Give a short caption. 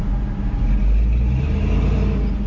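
Swapped-in 2001 Suburban 5.3 L LS V8 in a 1975 GMC K15 pickup running under way, with heavy road rumble.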